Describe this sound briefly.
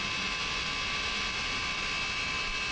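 Steady electrical hum and whine, several high tones held level throughout.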